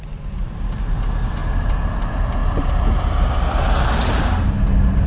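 Road noise from inside a moving car: a low engine and tyre rumble with a rushing sound that swells, loudest about four seconds in, then eases off.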